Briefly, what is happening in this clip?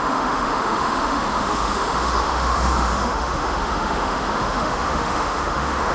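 Distant rushing roar of a four-engine Airbus A380 jetliner at cruising altitude, heard from the ground. It is steady and slowly fades as the aircraft moves away.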